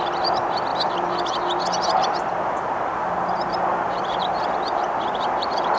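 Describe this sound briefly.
Swallows twittering: a busy, continuous stream of quick high chirps over steady background noise.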